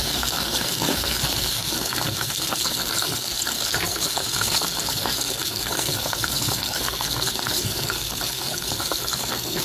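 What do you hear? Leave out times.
Chicken leg quarters boiling hard in a stainless steel pot of marinade: steady bubbling hiss with many small pops.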